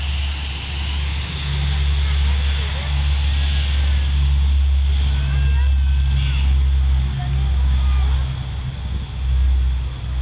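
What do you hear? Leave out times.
C-130 Hercules transport plane's four turboprop engines running at a distance.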